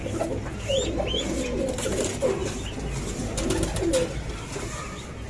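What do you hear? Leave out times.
Doves cooing over and over in low warbling calls.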